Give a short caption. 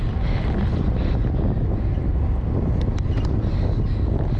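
Wind buffeting the microphone of a camera on a racing bicycle riding at speed: a steady, loud rumbling rush.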